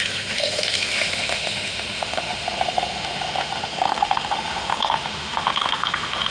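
Carbonated creaming soda poured from a can into a glass mason-jar mug, fizzing and crackling. The pour's pitch rises as the jar fills, and the fizz gets busier near the end.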